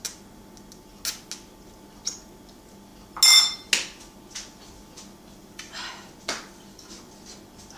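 A metal fork clattering into a ceramic bowl, one sharp ringing clink about three and a half seconds in, among a few small clicks and rustles.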